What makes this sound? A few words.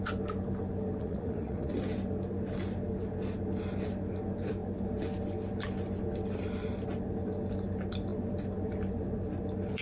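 eating cookie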